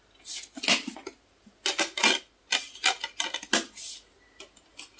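Irregular light clicks and taps of a cardboard DVD digipack being unfolded and handled, the sharpest about a second in and again a little before four seconds.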